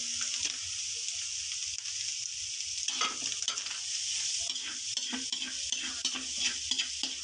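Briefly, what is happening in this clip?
Sliced pork, pork liver and shrimp frying with a steady sizzle in an aluminium wok, stirred with a metal ladle that scrapes and knocks against the pan.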